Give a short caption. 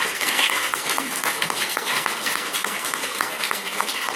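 Audience applauding.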